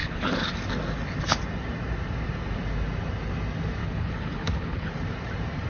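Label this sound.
car interior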